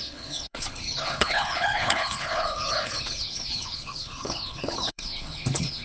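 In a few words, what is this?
rooster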